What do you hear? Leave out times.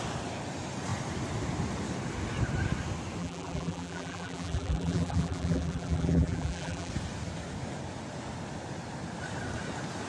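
Steady surf and wind noise on an open beach.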